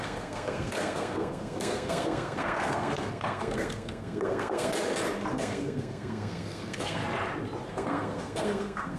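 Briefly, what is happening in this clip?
Wooden chess pieces set down, slid and knocked on the board, and the chess clock struck after each move, in a fast, irregular run of clicks and knocks during blitz play.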